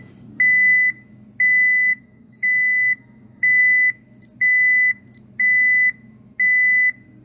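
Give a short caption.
Security alarm keypad sounding its entry-delay warning after a door is opened.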